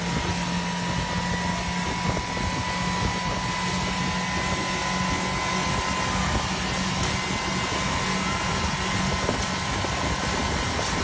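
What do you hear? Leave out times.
Outboard motor running steadily at speed, a constant engine hum with a higher whine, over the rush of the boat's churning wake and wind on the microphone.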